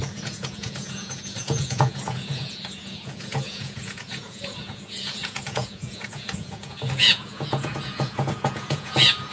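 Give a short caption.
Paintbrush dabbing and scrubbing resin into chopped-strand fiberglass mat on a mould: faint, irregular scratchy taps and clicks.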